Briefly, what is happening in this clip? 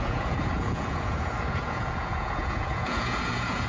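Diesel trains running at a station platform.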